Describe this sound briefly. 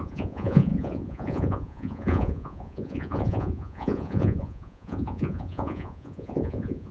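Water lapping and slapping against a small boat's hull in a steady, irregular stream of small splashes.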